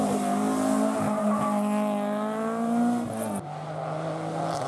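Rally car engine revving hard under acceleration, its note climbing and held high, then cutting abruptly about three and a half seconds in as the driver lifts off, leaving a lower steady note. A short sharp crack comes near the end.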